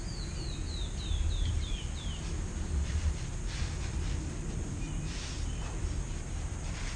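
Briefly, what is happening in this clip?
A bird sings a cascade of about ten short, down-slurred whistled notes, each a little lower than the last, over a steady low rumble. A few soft brushing sounds follow later.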